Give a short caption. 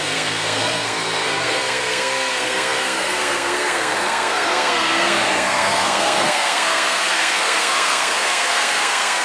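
Modified pulling tractor with three supercharged engines running at full throttle as it hauls the sled down the track, the engine pitch wavering up and down.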